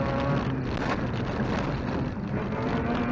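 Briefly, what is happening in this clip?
Mazda RX2 rally car's rotary engine driven hard, heard from inside the cabin.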